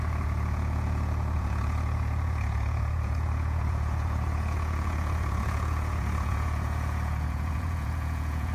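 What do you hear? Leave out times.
Eicher 485 tractor's three-cylinder diesel engine running steadily under load with a low, even drone.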